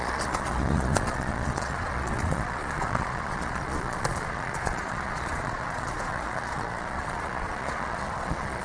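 Horse cantering on sand footing, its hoofbeats heard over a steady background rush, with scattered sharp clicks.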